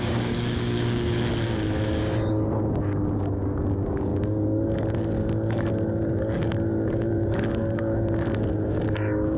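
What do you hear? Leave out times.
A Formula 2500 racing hydroplane's engine running hard at speed, heard on board.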